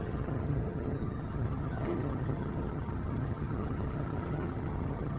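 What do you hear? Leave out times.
Semi truck's diesel engine running steadily with road noise, heard from inside the cab while driving.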